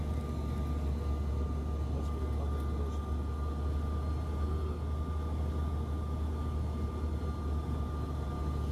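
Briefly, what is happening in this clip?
Cabin noise of a Bombardier CRJ-700 regional jet in flight: its rear-mounted GE CF34 turbofans and the airflow give a deep, steady rumble with a steady high whine over it, holding level without any change in power.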